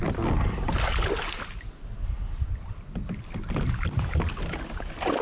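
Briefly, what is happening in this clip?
Water splashing and sloshing against a kayak hull, with irregular knocks, as a hooked smallmouth bass is fought beside the kayak and swung aboard.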